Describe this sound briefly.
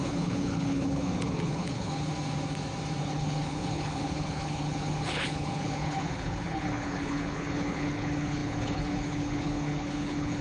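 Heavy diesel engines of a concrete mixer truck and an excavator running steadily on a construction site.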